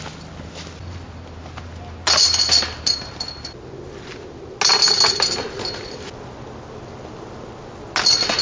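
Disc golf discs hitting the metal chains of a basket three times, each a sudden jangle of chains that rings on and fades over about a second.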